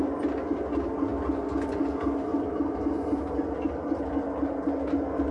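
Model Class 25 diesel locomotive's engine sound: a steady hum pulsing evenly about five times a second over a low rumble.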